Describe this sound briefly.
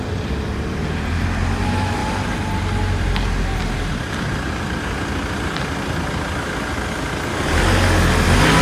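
Steady low engine rumble.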